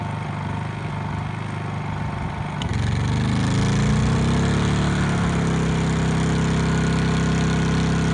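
Honda EU2000i inverter generator running, then a click about two and a half seconds in as a 1500-watt heat-gun load is switched on, and the engine revs up over a few seconds to a louder, steady run under the load.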